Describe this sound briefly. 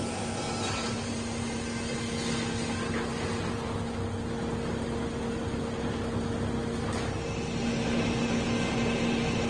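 Sawmill machinery running: a steady hum of motors under a broad mechanical rush.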